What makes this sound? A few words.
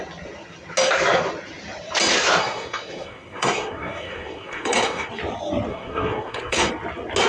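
ladle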